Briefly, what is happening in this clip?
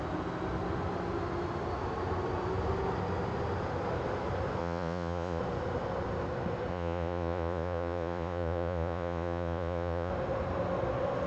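Inside an MTR M-Train electric subway car pulling out of a station.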